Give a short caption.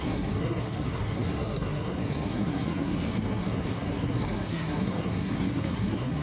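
Aprilia RS 660's parallel-twin engine running at a fairly steady pitch under way, mixed with a steady rush of noise, with no big revs or gear changes.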